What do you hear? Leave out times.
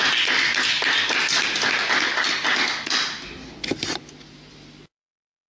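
Audience applauding.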